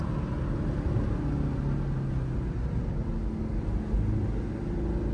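Car engine and road noise heard from inside the cabin while driving, the engine note changing pitch several times.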